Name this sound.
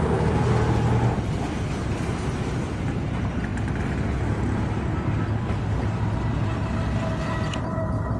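boat engine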